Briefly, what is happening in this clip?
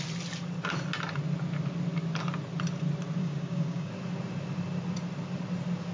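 Kitchen cooking sounds: liquid being poured or sloshing over a steady low hum.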